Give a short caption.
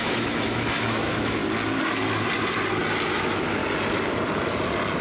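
Avro Lancaster bomber and two single-engine fighters flying past in formation, the steady drone of their Rolls-Royce Merlin piston engines.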